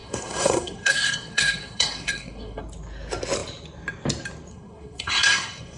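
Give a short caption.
Metal spoon clinking and scraping against a ceramic soup bowl as broth is scooped up, with short sips and chewing in between; the clinks come irregularly, a dozen or more in all.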